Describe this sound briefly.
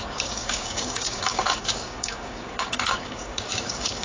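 Light scattered clicks and ticks of small screws and the laptop's plastic fan assembly being handled.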